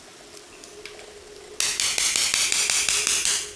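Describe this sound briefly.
A CISA bump key in a CISA gate lock being struck over and over.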